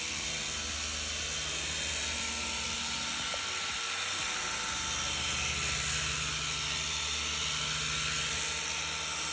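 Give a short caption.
An electric power tool running steadily with a motor whir.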